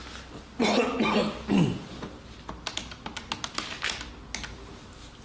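A man's two short vocal noises, a cough-like sound and then a falling grunt. These are followed by a run of about a dozen light, irregular clicks of buttons being pressed, as when dialling a phone.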